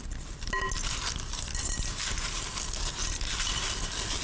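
Spoon stirring a dry snack mix of Rice Chex cereal, candy-coated chocolates and dried fruit in a large glass bowl: a steady rattling rustle of the pieces with irregular clinks against the glass. One clink rings briefly about three quarters of a second in.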